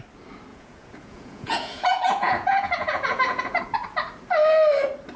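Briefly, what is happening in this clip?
A young girl laughing in high-pitched, rapid giggles.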